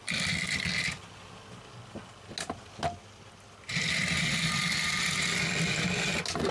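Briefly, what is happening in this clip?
Motor and gears of a Trix 00 gauge Collett 5600 tank locomotive running roughly on test track, in two bursts.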